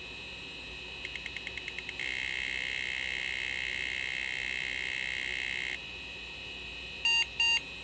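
A 486 PC going through its power-on self-test after a reset: a drive clicks rapidly about ten times, then whirs steadily for nearly four seconds. Near the end the PC speaker gives two short beeps, the loudest sound, an AMI BIOS two-beep code, which AMI lists as a parity error in the first 64K of memory.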